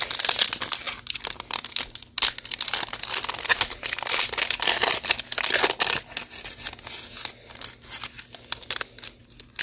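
Foil wrapper of a trading card pack crinkling and tearing as it is handled and worked open. The crackling is dense for the first half and comes in sparser, scattered bursts later.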